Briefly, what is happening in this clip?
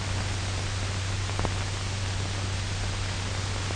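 Steady hiss and low hum of an old optical film soundtrack, with a couple of faint clicks.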